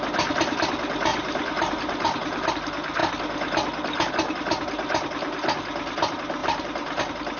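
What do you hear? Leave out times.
Hopper-cooled single-cylinder stationary engine starting and running up.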